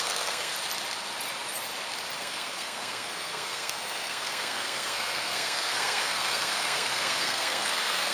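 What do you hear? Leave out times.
HO-scale model train rolling along the track.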